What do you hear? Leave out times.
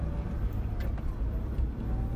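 Car engine heard from inside the cabin, driving along at moderate speed.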